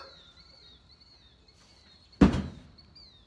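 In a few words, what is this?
rooster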